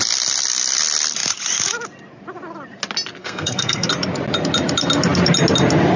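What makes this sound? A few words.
ratchet wrench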